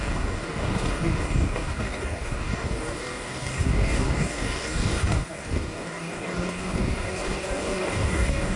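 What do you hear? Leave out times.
Electric go-kart with dual 48-volt, 1,000-watt motors being driven over rough ground: an irregular rumble with many knocks and a faint motor whine.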